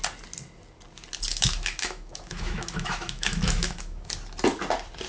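Trading-card pack wrapper crinkling and tearing as a hockey card pack is opened and handled, with a few soft taps near the end.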